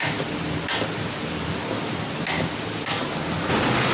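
Four faint, sharp clicks at uneven intervals as input bits are switched on a relay computer's ALU: the relays and input switches click over as each bit changes.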